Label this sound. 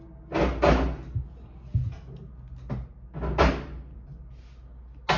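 knocks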